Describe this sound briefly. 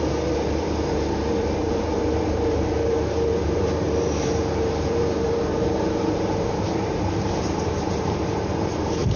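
Steady hum of a Moscow monorail car standing at a station, heard from inside the car.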